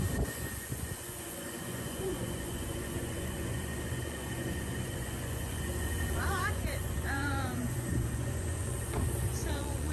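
Steady low rumble of a car service shop's background machinery, with voices in the background and a couple of knocks about half a second in.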